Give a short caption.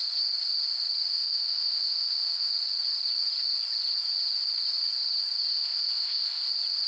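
Crickets chirring in a continuous, steady high-pitched trill that holds the same level throughout.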